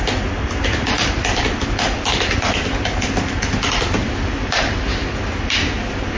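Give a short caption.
Typing on a laptop keyboard.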